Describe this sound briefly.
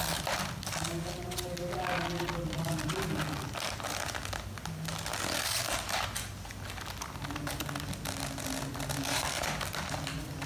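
Stiff paper and card pages of a handmade flap book rustling and crinkling as they are handled and turned, with a few sharp taps.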